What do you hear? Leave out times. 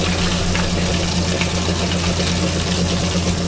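Fish fillets deep-frying in hot oil in a stainless steel pot: a steady sizzle.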